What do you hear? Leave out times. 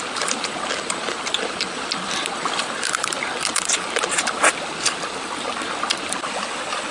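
A stream flows steadily, with scattered small crunches and clicks as raw crab shells are handled and chewed.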